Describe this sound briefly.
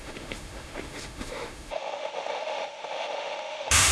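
Close-miked eating: bites and chewing.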